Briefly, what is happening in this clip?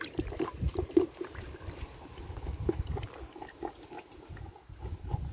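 Goat kids slurping and chewing soaked bread from a plastic bucket, with many quick, irregular wet smacks and laps.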